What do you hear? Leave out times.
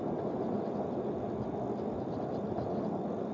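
Steady wind rush and road noise while riding an electric dirt bike, heard as an even rushing on the microphone with no distinct events.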